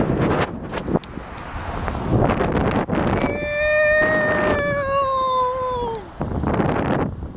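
Wind buffeting the microphone of a camera carried on a moving bicycle, gusting unevenly throughout. In the middle, a single long pitched tone holds for about three seconds and slides down in pitch as it ends.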